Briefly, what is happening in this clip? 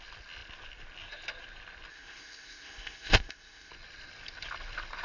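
Salsa Borealis fat bike riding down a dirt singletrack, heard from a camera mounted on the rider: continuous tyre and trail rumble with wind noise, and rattles and knocks from the bike over bumps.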